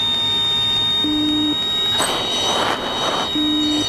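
The U-2's audible angle-of-attack tones in the cockpit intercom: two short low beeps, each about half a second long, about a second and a half and three and a half seconds in, over a steady high tone and the cockpit's steady noise. A brief hiss comes about halfway through.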